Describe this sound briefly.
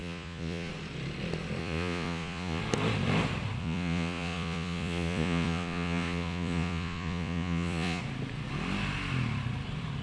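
Two off-road trail motorcycles approaching down a rocky lane, their engines revving up and down in pitch and growing louder as they come closer.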